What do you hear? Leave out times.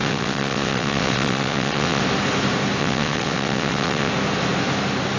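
Fire engine running steadily at the scene, pumping water to the hose lines: a constant low engine drone under a broad hiss.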